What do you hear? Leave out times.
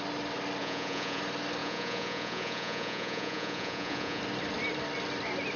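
Tracked spider lift's motor running steadily with an even hum.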